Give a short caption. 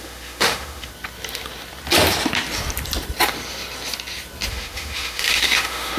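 Unboxing handling noises: scattered taps, knocks and rustles as plastic-bagged accessories are handled and set down.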